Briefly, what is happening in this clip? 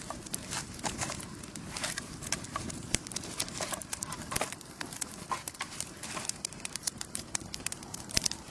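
Wood campfire crackling and popping in a dense, irregular patter of small snaps.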